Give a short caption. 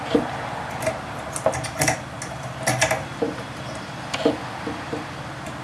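A 1/4-20 hand tap being turned into a hole in a metal pipe to cut threads, with irregular small metal clicks and clinks as the tap and its handle work back and forth.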